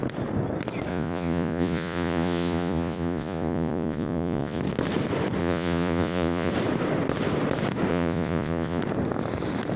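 Many fireworks and firecrackers going off at once: a dense, continuous crackle of overlapping bangs and pops.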